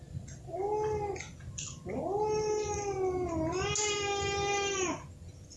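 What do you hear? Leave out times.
A domestic cat meowing again and again.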